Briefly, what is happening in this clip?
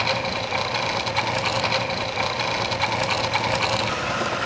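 Food processor motor running, its blade pureeing butter and basil leaves into basil butter.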